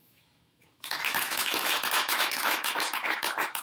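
A small audience applauding. The applause starts about a second in and thins out to a few scattered claps near the end.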